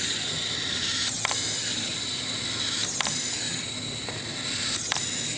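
Clockwork wind-up walking toy running: a steady whir from its spring-driven gears, with a sharp click every second or two.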